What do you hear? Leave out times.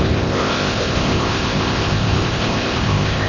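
Inside a skydiving plane's cabin: steady low drone of the propeller aircraft's engine.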